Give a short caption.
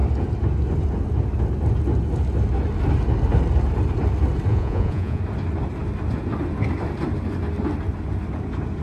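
Mobile jaw and impact crushers running: a steady heavy rumble of diesel engines under a continuous rattle and clatter of rock being crushed.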